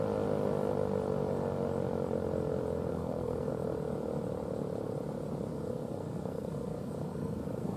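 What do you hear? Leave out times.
ASC T-128 electromechanical outdoor warning siren winding down after its alert-tone test. The pitch slides slowly downward and the sound fades, turning rougher and more rumbling as the rotor slows.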